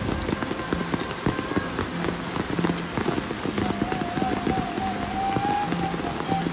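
Rain falling steadily, with many separate drops and drips tapping close by. A faint wavering high tone comes in about halfway through.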